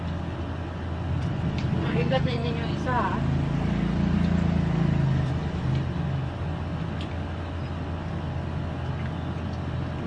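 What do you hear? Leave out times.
A person eating fried chicken wings by hand, chewing with a few sharp clicks, over a steady low hum that runs throughout.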